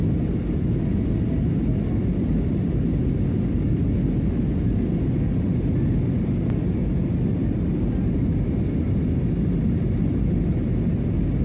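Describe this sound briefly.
Steady low rumble of an Airbus A320's engines and rushing air as heard inside the passenger cabin, with a faint steady hum, during descent on approach to landing.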